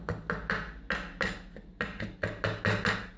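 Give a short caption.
Brass mortise lock cylinder housing knocked repeatedly against a wooden pinning tray.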